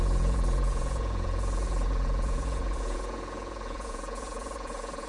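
Air compressor motor running with a low hum that winds down and stops about three and a half seconds in, under the hiss of a paint spray gun, which breaks off briefly a few times as the trigger is released.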